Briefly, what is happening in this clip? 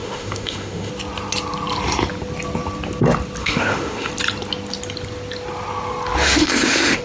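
Person eating ramen noodles with chopsticks: quiet chewing with a few sharp clicks.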